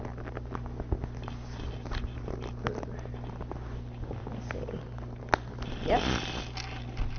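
Hands pressing and working the flap of an over-stuffed quilted leather shoulder bag closed: soft rustling and many small clicks, with one sharp click just before five and a half seconds in. A steady low hum runs underneath.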